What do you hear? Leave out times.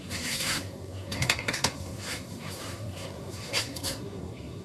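Spoon clinking and scraping against a ceramic bowl while stirring batter and coating banana pieces.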